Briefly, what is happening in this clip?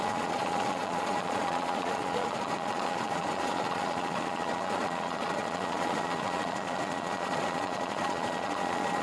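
Truck-mounted water-well drilling rig running steadily, its engine droning under a constant high whine while the newly drilled borehole discharges foamy water.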